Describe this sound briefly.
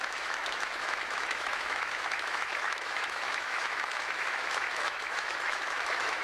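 Long, steady applause from a church congregation.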